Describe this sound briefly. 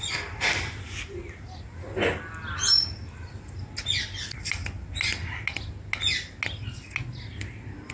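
Indian ringneck parrot giving short, scattered squawks and chattering calls, among many sharp clicks.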